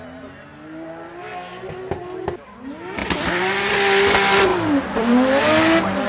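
Mazda RX7 FC drift car sliding with squealing tyres, its engine revving up and down on the throttle. The sound is faint at first and grows much louder about three seconds in as the car slides close by.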